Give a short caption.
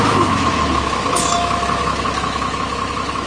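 An old school bus's engine grows louder as the bus approaches and pulls up.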